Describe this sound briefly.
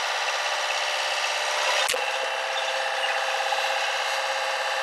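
Compact tractor's diesel engine running steadily as its loader lifts and carries a heavy load.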